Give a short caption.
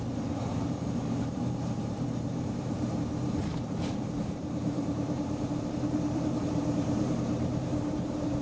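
Heritage diesel locomotive's engine running steadily under way, with the train moving along the track.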